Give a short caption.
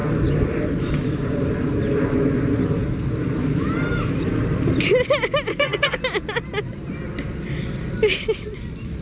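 Steady rushing outdoor noise with a low rumble, broken by a few short voice sounds.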